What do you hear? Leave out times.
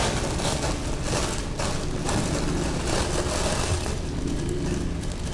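Dry crispy Nagasaki sara noodles being crushed by hand inside their plastic bag: the bag crinkles and the brittle noodles crackle as they break, over and over in irregular squeezes.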